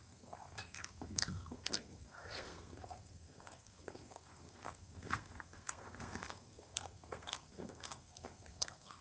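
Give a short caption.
Close-miked chewing and mouth sounds of a person eating steamed momos and Maggi noodles: wet smacking and irregular sharp clicks throughout.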